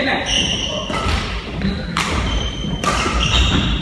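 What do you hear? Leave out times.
Badminton rally on a wooden court floor: shoes squeaking in short high squeals and scuffing as players move, with sharp racket strokes on the shuttlecock several times.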